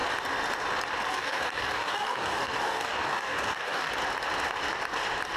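A crowd applauding: many hands clapping steadily.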